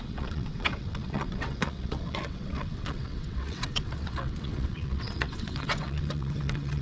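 Basset hounds play-wrestling on a wooden deck: irregular clicks and scuffling as claws and bodies tap and shift on the boards. A low steady hum comes in about five and a half seconds in.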